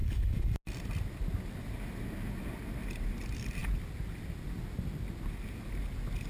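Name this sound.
wind noise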